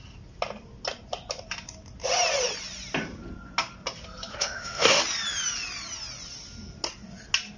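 Corded electric drill driving screws through an A-shaped friction-stay hinge into an aluminium window frame in two short runs. The second run is longer and falls in pitch as it winds down. Scattered clicks and taps come between the runs.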